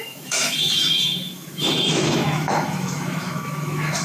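Two faint knocks of a serving spoon against a ceramic bowl as onion sabzi is spooned in, over a faint low hum.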